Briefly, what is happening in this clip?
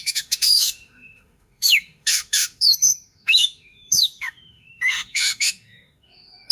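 Male Oriental magpie-robin singing: loud bursts of rapid, varied high notes and whistles, broken by short pauses.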